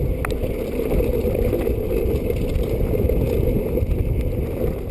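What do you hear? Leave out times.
Wind buffeting the microphone over the rumble and rattle of a mountain bike running fast down a rough dirt trail, heard muffled, with scattered sharp clicks.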